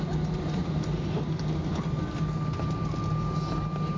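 Jet airliner cabin noise while taxiing: a steady low engine hum with a thin, steady high whine that grows stronger about two seconds in.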